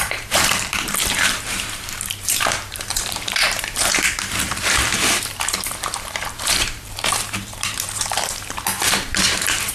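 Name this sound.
slime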